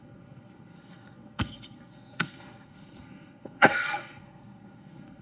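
Paper decal sheet handled and flexed in the fingers: two sharp clicks, then a louder short crackle about three and a half seconds in.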